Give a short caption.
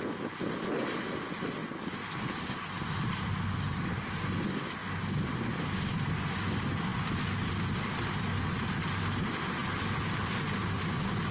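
Kubota DC-70 rice combine harvester running at working speed while it cuts rice: a steady diesel engine drone under the rushing, hissing noise of the cutter and threshing drum.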